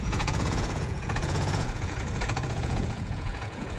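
A go-kart's small engine running close by, with a fast, even rattling beat that is strongest in the first two and a half seconds or so.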